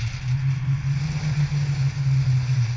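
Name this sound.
wind noise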